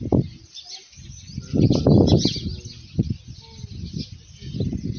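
Small birds chirping and twittering, with louder irregular bursts of low rumbling noise, the strongest about two seconds in.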